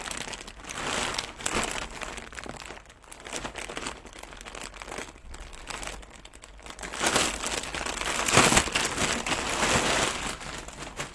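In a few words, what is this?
plastic bag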